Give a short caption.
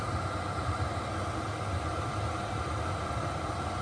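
Chinese diesel air heater (Webasto clone) running: a steady rush from its combustion and blower fans pushing hot air through the ducts.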